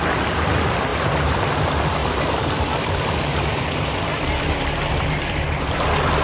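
Water from a small pump-fed waterfall pouring over a low stone weir into a pond, making a steady rushing, splashing noise.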